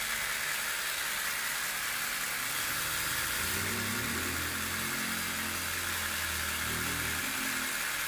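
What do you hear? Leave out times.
Multilaser 12 V mini air compressor running steadily as it slowly inflates a very low car tyre.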